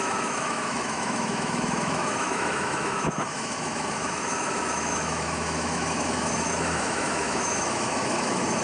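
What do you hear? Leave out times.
BMW E46 318i M43 1.9-litre four-cylinder engine idling rough, the sign of the intermittent rough-idle fault the owner has not traced.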